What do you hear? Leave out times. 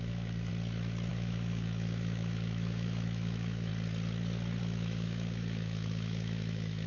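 1952 Ferguson TE-A20 tractor's four-cylinder petrol engine running steadily under load while pulling a mounted plough through the soil.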